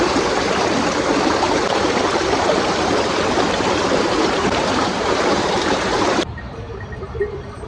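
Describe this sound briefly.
Running water of a river flowing, a steady rushing.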